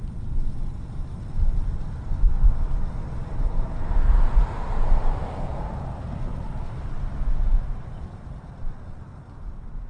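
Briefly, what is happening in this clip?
Outdoor ambience.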